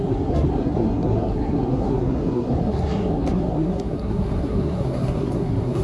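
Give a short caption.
Steady cabin noise of an Airbus A350-900 airliner in flight: the low rush of airflow and Rolls-Royce Trent XWB engines.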